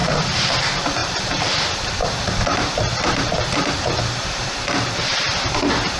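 Computer keyboard keys and mouse buttons clicking, scattered single clicks over a steady low room hiss.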